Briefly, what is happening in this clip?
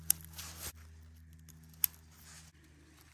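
Sharp clicks and rustling of nylon as a plastic buckle and webbing strap are worked at a tent corner.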